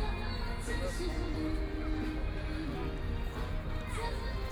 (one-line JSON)
{"title": "People's Square Park, Shanghai - on the road", "date": "2013-11-23 16:34:00", "description": "Walking on the road, There are people on the street singing, Walking across the two regional parks, Binaural recording, Zoom H6+ Soundman OKM II", "latitude": "31.24", "longitude": "121.47", "altitude": "6", "timezone": "Asia/Shanghai"}